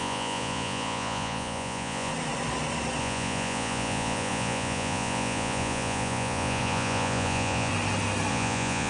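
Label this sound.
engine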